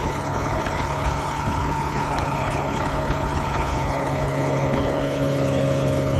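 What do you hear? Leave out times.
Ski-Doo snowmobile engine running steadily at cruising speed while the sled rides along a snowy trail, with a little wind on the microphone.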